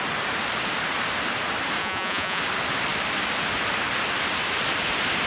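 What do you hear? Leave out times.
Steady, even hiss of outdoor noise with no distinct events, strongest in the upper-middle range.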